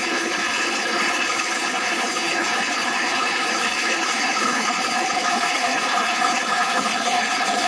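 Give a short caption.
BR Standard Class 5 4-6-0 steam locomotive moving slowly up to the platform, giving off a steady hiss of escaping steam with a ringing, whining tone over it, slowly growing louder as it draws near.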